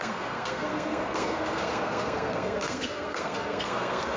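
Pickleball paddles striking a plastic pickleball during a doubles rally: a string of sharp pops at uneven intervals over a steady background din of hall noise.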